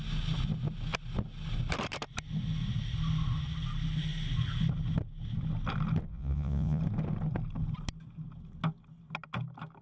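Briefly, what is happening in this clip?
Steady drone of a car's engine and road noise heard from inside the vehicle at speed.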